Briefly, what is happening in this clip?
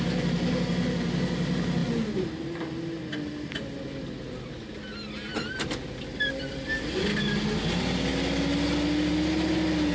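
Ford float truck's engine running as it carries a DHC-2 Beaver seaplane on its floats.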